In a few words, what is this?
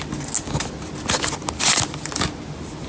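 foil wrapper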